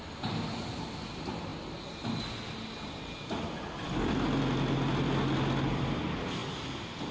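Automatic concrete block making machine running, with several clunks. About four seconds in, it turns louder and steadier, with a low hum lasting about two seconds.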